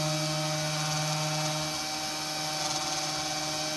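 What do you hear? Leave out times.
CNC2418 desktop router's spindle running steadily while a 0.8 mm corn-cob end mill cuts a circular hole into a copper-clad PCB blank on its first, shallow pass. Under the steady spindle hum there are fainter tones that step up and down in pitch as the machine moves along the circle.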